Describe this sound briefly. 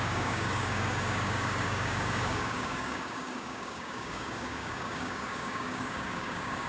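Ford 4610 tractor's three-cylinder diesel engine running.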